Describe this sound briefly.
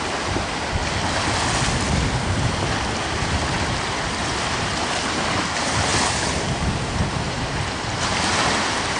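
Waves washing in slow swells, as in a nature ambience track.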